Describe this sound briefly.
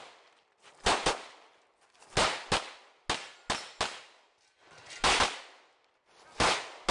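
Pistol shots fired in quick pairs and runs of three or four.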